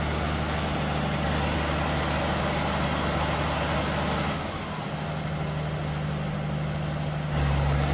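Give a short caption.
Volvo Penta diesel generator set running steadily.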